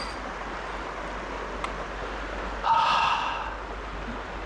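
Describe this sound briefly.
A steady rush of creek water over a shallow riffle.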